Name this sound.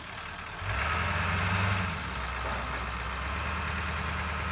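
vehicle engine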